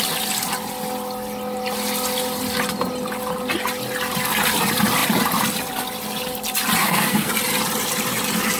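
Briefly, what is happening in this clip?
A steady rush of water jetting from the outlet hose of a 60 V brushless multistage submersible solar pump and splashing into a barrel of water, running at full flow.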